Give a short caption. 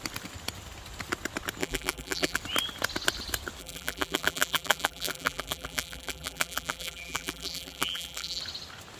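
A beaver gnawing and chewing a twig.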